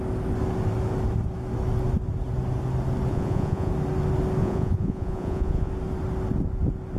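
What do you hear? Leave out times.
Wind buffeting the microphone over a low rumble.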